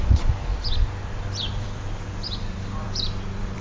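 A songbird calling repeatedly: about five short, high, downward-sliding chirps, roughly one a second, over a steady low hum and a brief low rumble near the start.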